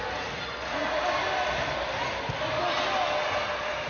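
Volleyball rally in an indoor sports hall: the ball is struck, with a sharp low knock about two and a half seconds in, over a steady murmur of the crowd in the hall.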